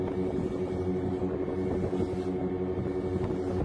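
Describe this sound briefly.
Outboard motor of a wooden longboat running steadily at speed, with the rush of water and wind.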